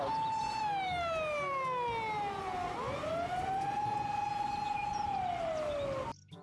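Japanese police patrol car siren wailing in long, slow sweeps: it falls, rises again and holds, then falls once more before cutting off about six seconds in.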